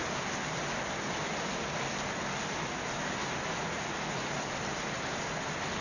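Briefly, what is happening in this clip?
Heavy rain falling steadily on a swimming pool and wet paving, a dense even hiss.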